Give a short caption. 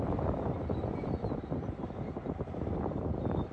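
Shantui DH17-C2 bulldozer's diesel engine running steadily under load as the dozer pushes broken rock, with the loud low mechanical noise of the machine working.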